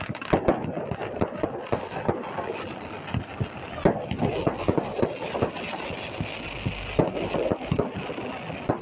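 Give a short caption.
Fireworks crackling and popping, with many sharp cracks scattered throughout, over the noise of a large crowd.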